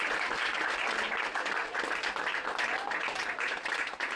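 Audience applauding, a dense patter of many people clapping that eases off a little near the end.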